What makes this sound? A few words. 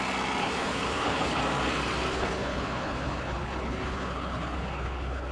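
car engine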